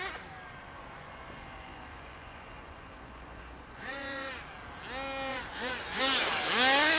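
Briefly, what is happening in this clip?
HPI Rush Evo nitro RC truggy's small two-stroke glow engine revving in short throttle blips, each a quick rise in pitch.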